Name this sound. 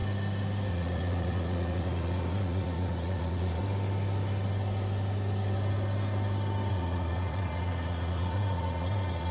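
tractor engine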